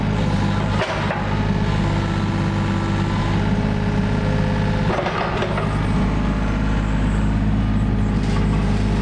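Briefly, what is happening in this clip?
John Deere 35D mini excavator's diesel engine running steadily under hydraulic load. Its tone shifts several times as the boom, arm and bucket are worked through their full travel, cycling fresh hydraulic oil through the system after an oil and filter change.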